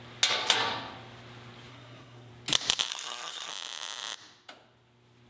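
Two sharp metallic knocks on a steel cabinet, each ringing briefly. Then a welding arc hisses for under two seconds as a hinge is tack-welded to the steel door, stopping abruptly, with one more click after. A steady low hum runs underneath.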